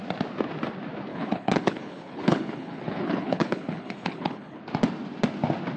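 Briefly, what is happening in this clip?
Fireworks display: many sharp bangs of bursting shells in quick, irregular succession, over a continuous rumbling haze.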